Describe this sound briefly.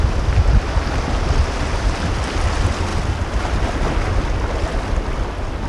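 Fast river current rushing over shallow riffles around a moving canoe, with wind rumbling on the microphone in uneven gusts.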